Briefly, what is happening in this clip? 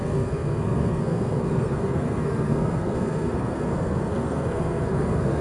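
Steady road and engine noise of a moving car, heard from inside the cabin through a dashcam's built-in microphone.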